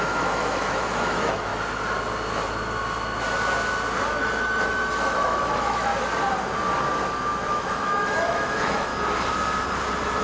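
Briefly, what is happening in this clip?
Steady mechanical drone with a thin high whine that slowly rises in pitch, typical of a fire engine's pump driving a hose onto a burning truck, with water spray hissing.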